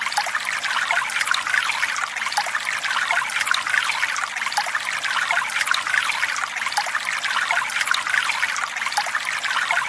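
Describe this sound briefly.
Gently flowing water trickling and burbling steadily, without a break or change.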